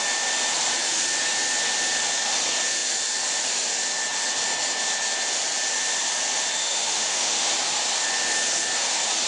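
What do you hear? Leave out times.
Hair dryer running steadily: an even rush of blowing air with a thin, steady high whine from its motor.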